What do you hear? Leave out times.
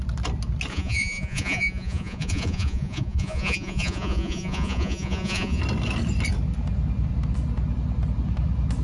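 Pickup truck engine idling with a steady low rumble, with irregular metallic clicks and knocks as a trailer tongue jack's crank handle is turned at the hitch.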